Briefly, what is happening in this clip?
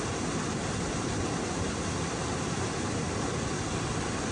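Steady rushing of a waterfall and stream flowing over rocks.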